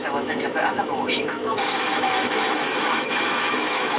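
Sound of an FM station coming from the ZRK AT9115 stereo receiver's loudspeaker as it is tuned to a station mid-dial: a faint voice in the first second or so, then a steady hiss-like sound.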